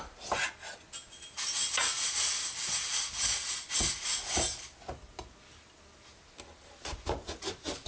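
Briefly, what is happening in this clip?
Chef's knife cutting through a raw acorn squash on a wooden cutting board.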